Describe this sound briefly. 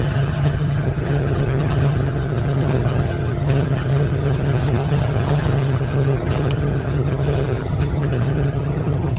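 Steady wind noise rushing over the microphone of a camera mounted on a road bike moving at about 40 to 53 km/h, with the low rumble of tyres on the asphalt.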